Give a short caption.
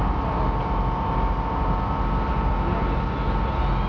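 Tour boat under way, heard from inside the passenger cabin: a steady, even drone of the engine and the water rushing along the hull.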